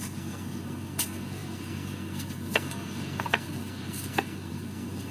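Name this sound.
knife chopping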